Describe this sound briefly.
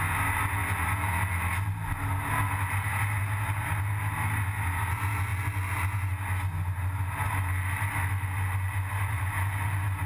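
Abarth 500 Assetto Corse race car's turbocharged 1.4-litre four-cylinder engine running hard at racing speed, heard from inside the stripped, roll-caged cabin together with road and wind noise. Loud and steady throughout.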